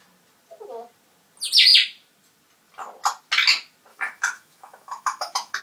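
African grey parrot babbling: a short low call about half a second in, a loud harsh call about one and a half seconds in, then a rapid run of short chirping calls to the end.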